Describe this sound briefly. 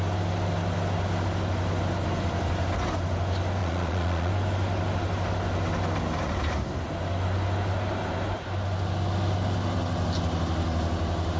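EP5500 Shark V industrial hammer-rotor shredder running under load while shredding branches and green waste: a loud, steady engine and rotor drone at a constant pitch.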